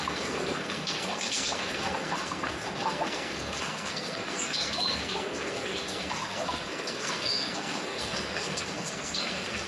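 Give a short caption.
Rain falling, a steady hiss with scattered sharp drips.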